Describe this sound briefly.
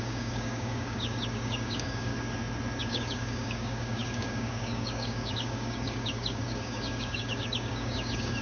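A group of young chickens peeping and chirping, with many short high cheeps throughout over a steady low hum.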